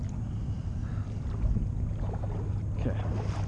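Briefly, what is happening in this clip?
A steady low rumble with small scattered splashes and knocks from someone moving about in shallow water.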